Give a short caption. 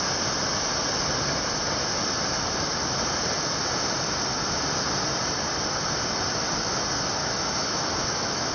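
Waterfall plunging into a rock pool: a loud, steady rush of falling water, hissy and bright, that does not change.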